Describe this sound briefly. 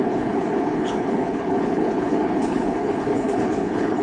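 Steady, even mechanical background hum.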